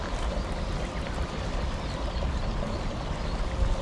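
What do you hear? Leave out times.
Wind buffeting the microphone as a steady low rumble.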